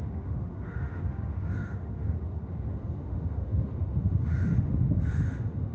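A crow cawing: four short, harsh caws in two pairs, over a steady low rumble.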